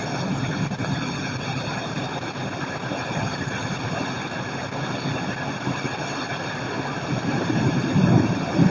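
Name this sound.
thunder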